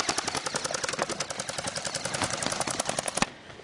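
Airsoft gun firing on full auto: a rapid, even stream of shots, about a dozen a second, that cuts off suddenly about three and a half seconds in.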